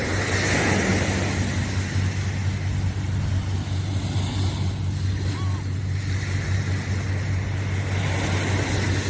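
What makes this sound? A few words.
sea waves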